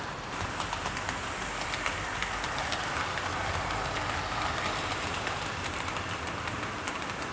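00 gauge model train running on the track: a steady rolling rumble with many small clicks of wheels over rail joints, getting louder about half a second in.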